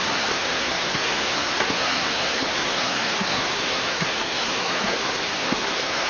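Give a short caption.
Steady rushing roar of a waterfall.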